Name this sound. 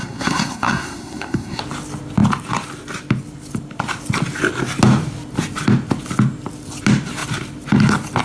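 dough kneading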